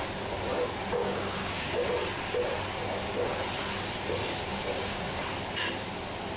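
Food sizzling steadily in a pan on a gas stove, with faint short squeaks at intervals and two sharp clinks of metal cookware near the end.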